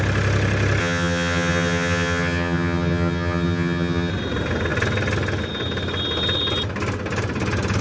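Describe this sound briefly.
Powertrac Euro 50 tractor's three-cylinder diesel engine running steadily while the tractor drives along, heard from the driver's seat.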